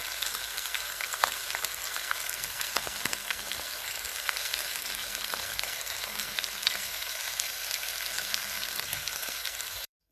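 Meat frying in hot oil in a pan: a steady sizzle full of small crackling pops, which cuts off suddenly near the end.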